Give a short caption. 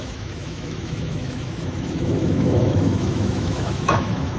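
Pork and chicken sizzling in a skillet on a gas grill's side burner.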